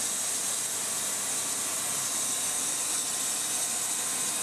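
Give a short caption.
Steady hiss with a low, even hum underneath: aquarium aeration running, with the air pump driving the sponge filters in a row of discus-fry tanks.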